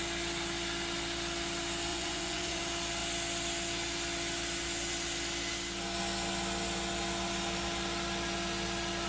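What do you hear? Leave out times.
Electric motor of a workshop machine running steadily with a constant hum.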